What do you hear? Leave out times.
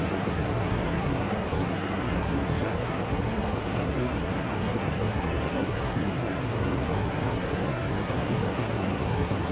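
Waterfall: falling water in a steady, dense rush that does not change.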